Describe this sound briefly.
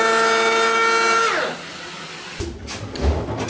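Electric power tool motor running with a steady whine, its pitch shifting slightly with the trigger.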